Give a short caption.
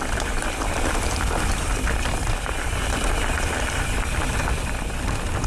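Ibis Ripmo V2 full-suspension mountain bike descending fast over a loose, rocky trail: a continuous crunch and clatter of tyres over gravel and stones, with the bike rattling over the chunk and a steady low rumble from wind and bumps on the camera's microphone.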